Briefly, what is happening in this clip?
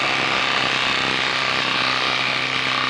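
Bosch Freak 18 V cordless impact driver hammering steadily under load as it drives a 6-inch screw into a wooden log, with a few very short breaks in the hammering.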